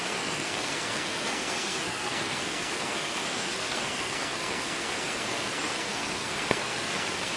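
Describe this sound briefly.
Steady rain falling on a garden bed of soil and lettuce, an even hiss.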